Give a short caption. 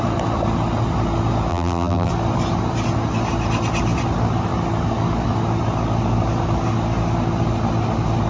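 A steady low mechanical hum with a constant drone that does not change.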